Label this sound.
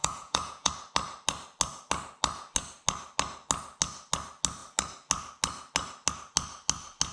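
hammer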